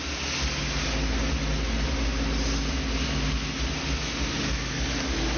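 Off-road vehicle's engine running steadily under load while driving, with a deep rumble and constant wind and tyre noise, heard from inside the cab.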